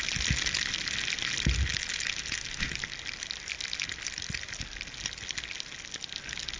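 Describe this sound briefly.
Snowboard hissing as it slides through fresh powder snow.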